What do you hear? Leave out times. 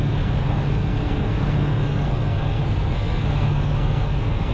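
Aircraft engine drone heard from inside the cabin, a steady low hum that pulses slowly and regularly.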